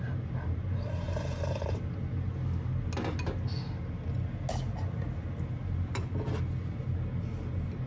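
A few sharp clicks of wooden chopsticks tapping against a thin aluminium pot, over a steady low hum.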